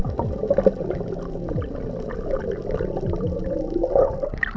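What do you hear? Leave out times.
Underwater sound picked up by the diver's camera: muffled water noise with wavering tones and many scattered sharp clicks.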